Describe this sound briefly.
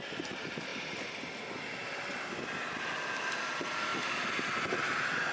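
Horse trotting on sand footing, its hoofbeats coming as repeated soft thuds.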